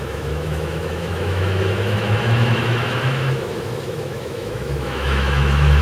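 Diesel pickup truck engine droning as it passes, its pitch wavering; it swells, dips briefly, then grows louder about four and a half seconds in.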